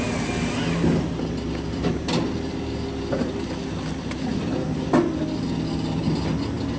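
Firewood processor running: its engine and hydraulics hum steadily. Scattered wooden knocks and clunks come as split firewood moves through the machine and along its conveyor; the sharpest is about four and a half seconds in.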